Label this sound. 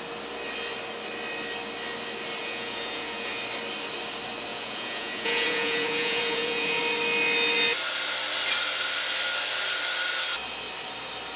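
table saw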